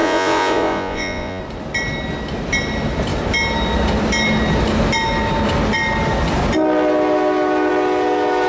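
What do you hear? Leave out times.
Norfolk Southern freight locomotive's multi-chime air horn sounding a series of long and short blasts as the train approaches a crossing.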